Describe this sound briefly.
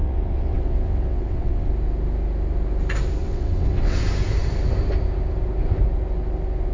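Enshu Railway 1000 series electric train running, heard at the gangway between cars.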